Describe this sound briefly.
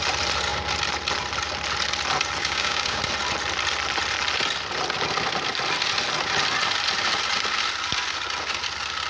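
Homemade wooden motor-driven corn sheller running. Its spinning shelling roller gives a continuous machine noise with a steady hum and scattered clicks and rattles.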